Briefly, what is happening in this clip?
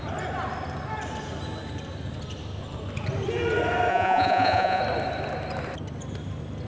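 Handball game sounds on an indoor court: the ball bouncing on the floor with short knocks, shoes squeaking in short gliding chirps, and players' voices calling out.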